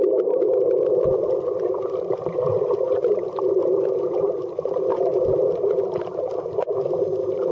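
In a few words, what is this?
underwater ambience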